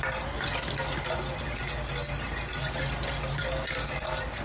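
Fork whisking spice into oil in a stainless steel mixing bowl: a steady run of light, quick metal-on-metal scrapes and clinks.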